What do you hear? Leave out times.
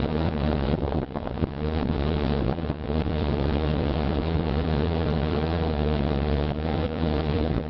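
Engine of a motorised bangka outrigger boat running steadily under way, a loud, even drone with a held note, over water rush and wind buffeting the microphone.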